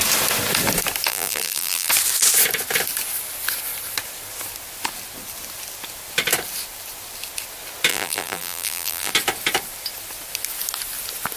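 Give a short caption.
Handling noise from a handheld camera being moved about inside a truck cab.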